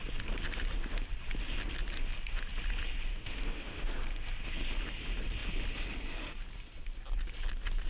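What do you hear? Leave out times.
Snow-sports edges scraping and hissing over packed snow while sliding downhill, with wind buffeting an action camera's microphone as a steady low rumble.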